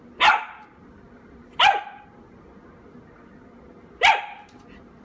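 Corgi puppy barking three times, short sharp barks spaced a second or two apart, at an apple on the floor.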